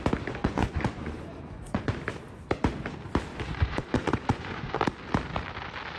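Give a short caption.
Fireworks display: a rapid, unbroken run of sharp bangs and pops.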